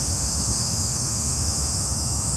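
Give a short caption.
Steady, high-pitched chorus of summer insects, with a low rumble of wind on the microphone underneath.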